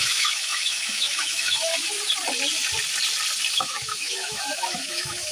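Fish frying in oil in a wok: a steady sizzle with scattered small pops and crackles.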